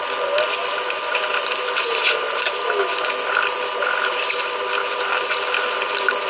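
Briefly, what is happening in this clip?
Colored pencil scratching across drawing paper in short shading strokes, with scattered light clicks, over a faint steady electrical whine.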